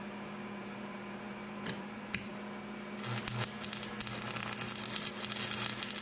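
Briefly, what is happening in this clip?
Old stick (arc) welder humming steadily.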